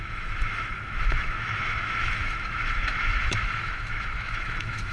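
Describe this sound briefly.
Mountain bike descending a rough dirt singletrack, heard through a helmet-mounted GoPro: constant wind buffeting and trail rumble with a steady high buzz, broken by a few sharp knocks as the bike hits bumps.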